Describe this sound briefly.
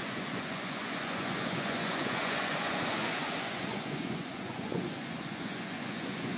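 Ocean surf breaking and washing up a sandy beach.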